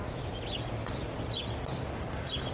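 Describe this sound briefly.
A few faint, scattered sharp knocks as a greater roadrunner beats its prey against the ground.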